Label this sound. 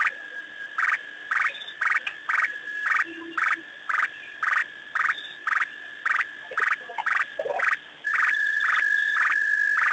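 calling animal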